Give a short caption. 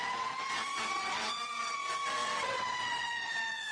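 Fire truck sirens, several at once, wailing with slowly rising and falling pitch as the trucks drive past.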